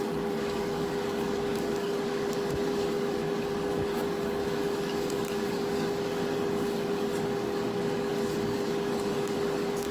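A steady hum with one constant mid-pitched tone, like a motor or appliance running, with a couple of faint clicks about two and a half and three and a half seconds in.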